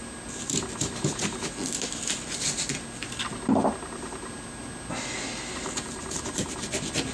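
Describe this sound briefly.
Small hand carving tool scraping and shaving pumpkin flesh in quick, irregular strokes, with many short clicks as thin pieces are cut away.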